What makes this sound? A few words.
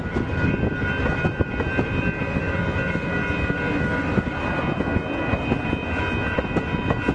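passenger train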